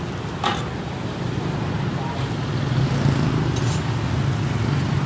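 Bánh xèo batter sizzling in large woks over wood fires, a steady hiss, under a low rumble that grows louder about three seconds in. Two short sharp clicks, about a second in and near four seconds.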